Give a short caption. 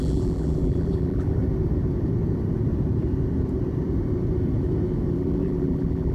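Steady low rumble of an Airbus A330's engines and airflow, heard from inside the passenger cabin.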